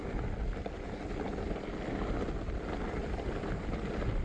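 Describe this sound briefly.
Wind buffeting the microphone and a mountain bike's tyres and frame rattling over a rough, rocky downhill trail. There is a steady rumble with a few sharper knocks.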